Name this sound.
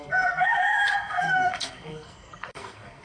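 rooster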